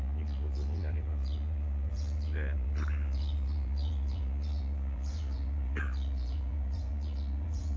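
Birds chirping again and again in short high calls over a loud, steady low hum.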